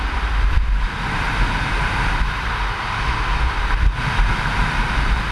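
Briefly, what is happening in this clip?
Wind buffeting the microphone of a camera carried at speed down a ski slope, a low rumble that surges and eases, over the steady hiss of skis running on packed snow.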